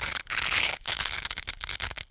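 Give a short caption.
Two rolls of hook-and-loop (Velcro) tape, hook side against loop side, pressed together and pulled apart, giving crisp, crunchy ripping crackles in long runs with a few short breaks.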